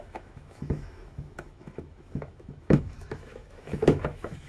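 A cardboard package box being handled and opened: light scrapes and rustles of cardboard with a few sharp knocks, the loudest about three and four seconds in.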